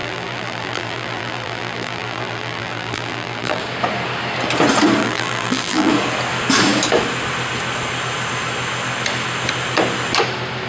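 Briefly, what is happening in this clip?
HMI model 645 precision screen printer with its stack loader running through automatic print cycles.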